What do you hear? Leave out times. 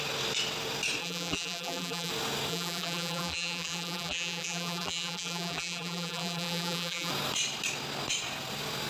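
A hammer tapping on a metal double-acting valve block during assembly.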